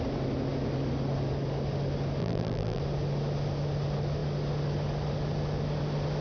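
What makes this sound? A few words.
outboard motor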